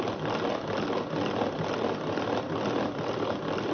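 Tupperware Saetta Chef hand-crank whisk being cranked steadily, its gears and beaters making a fast, even mechanical whirring clatter as they mix muffin batter in the jug.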